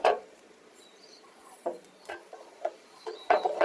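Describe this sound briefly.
Handling knocks and rattles from a metal olive oil can being turned over and set down on a wooden table.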